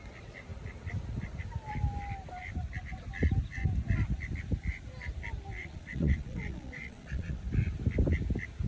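Mallard ducklings peeping in a quick, even series of short calls, about three a second, with a few longer falling peeps among them. Low rumbling on the microphone, loudest in the second half.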